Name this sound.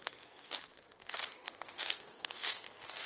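footsteps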